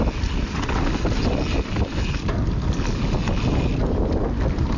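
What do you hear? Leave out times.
Wind buffeting a chest-mounted GoPro on a descending mountain bike, over the steady rumble of tyres on the dirt trail and the quick rattles and knocks of the Kona Process 153 over rough ground.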